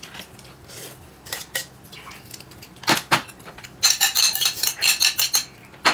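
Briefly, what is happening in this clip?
Eating utensils clinking and scraping against a bowl during a meal: a run of quick light clicks.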